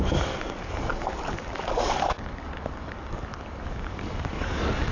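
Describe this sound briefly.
Rain falling steadily on the lake and the kayak.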